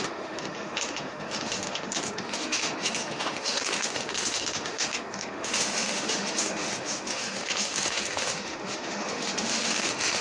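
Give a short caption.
Plastic packaging crinkling and crackling in the hands as an item is unwrapped, irregular and continuous.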